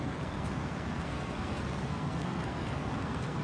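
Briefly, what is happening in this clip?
Steady city ambience in the rain: a continuous wash of rain over a low traffic rumble, with scattered light ticks.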